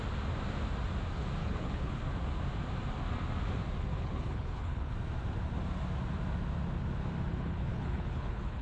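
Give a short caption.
Wind rushing over the camera microphone while riding a Honda ADV160 scooter, with its single-cylinder engine and tyre noise running steadily underneath.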